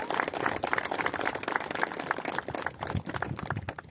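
Audience applauding, a dense patter of claps that thins out and fades near the end.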